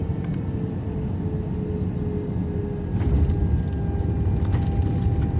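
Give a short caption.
Airbus A320 cabin noise during landing: a steady rumble of engines and airflow with a faint tone sliding slightly lower.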